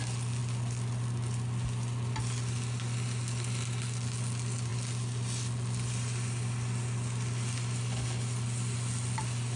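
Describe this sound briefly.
Dried ancho chiles, tomato, onion and garlic sizzling steadily as they toast in a nonstick frying pan, with a steady low hum underneath.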